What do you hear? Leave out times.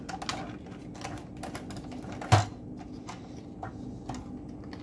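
Irregular light clicks and taps of a circuit board and its plastic housing being handled as the board is worked out of a variable-frequency drive's case.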